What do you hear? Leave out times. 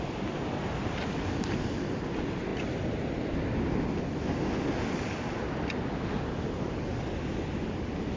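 Ocean surf breaking and washing over rocks in a continuous rushing wash, swelling louder a few times, with wind buffeting the microphone.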